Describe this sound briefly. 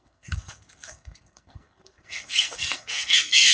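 Wild parakeets giving harsh calls in short bursts.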